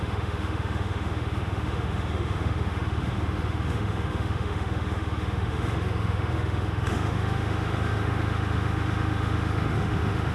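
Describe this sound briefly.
John Deere 5310 tractor's three-cylinder diesel engine running steadily at low speed.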